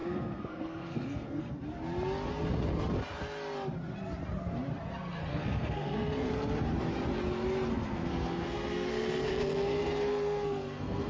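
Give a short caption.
LS-swapped Lexus IS300 drift car's LM7 V8 revving hard through a drift run.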